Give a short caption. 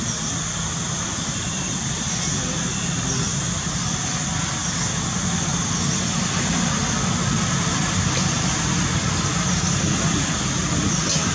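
Steady outdoor background: a low, even rumble under a constant high insect drone.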